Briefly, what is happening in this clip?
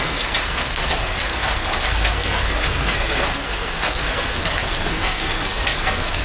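Steady rain falling, with many close drops pattering and dripping off the edge of a corrugated roof.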